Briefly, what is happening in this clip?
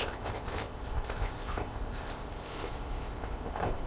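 Foil trading-card packs being torn open by hand, the wrappers crinkling in faint, irregular short bursts.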